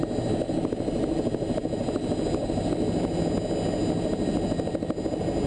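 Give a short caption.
Helicopter engine and rotor running steadily and loudly, heard close up.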